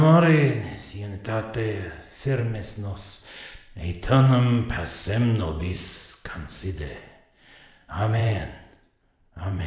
Speech > Solo speech
Creepy Latin Speech 1 Prayer or Summoning Mid Deep Voice
Mid deep voice saying random Latin words, praying, summoning, spell, chanting. Made for a story.
spooky, Gothic, sinister